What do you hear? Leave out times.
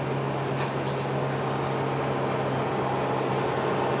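Interior sound of a MAN NL323F low-floor city bus driving slowly: the diesel drivetrain runs steadily with a constant low hum and a thin high whine over road noise. A few brief clicks or rattles are heard along the way.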